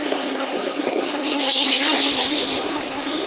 Zerkow - Czeszewo Landscape Park, 2020.03.08, 7 a.m.; Zoom H6 and Rode NTG5